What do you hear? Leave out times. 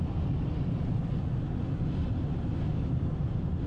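Road and wind noise inside a moving car's cabin.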